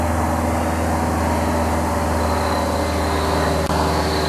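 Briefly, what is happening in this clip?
Single-engine Cessna 172S Skyhawk propeller plane passing overhead: the steady drone of its four-cylinder Lycoming piston engine and propeller.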